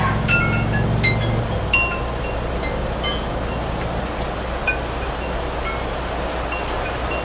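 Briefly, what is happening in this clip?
Wind chimes tinkling irregularly, single light rings at several pitches scattered all through, with a low drone underneath for about the first two-thirds.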